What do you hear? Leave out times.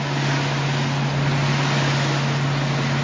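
A motorboat's engine drones at a steady pitch, under a constant rush of wind and water noise as the boat runs through rough waves.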